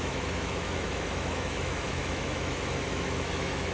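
Mobile crane's diesel engine running steadily as it hoists a heavy machine part.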